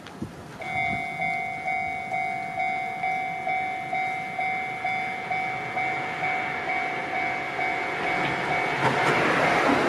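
Japanese level-crossing warning bell starts about half a second in, ringing a steady clanging chime about twice a second. From about eight and a half seconds in, the rising noise of an approaching train grows under the bell.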